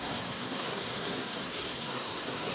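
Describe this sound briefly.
Oxy-fuel brazing torch flame roaring steadily as it heats a copper pipe joint.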